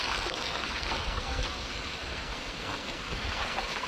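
Steady rushing of running water, with a few sharp clicks in the first half second.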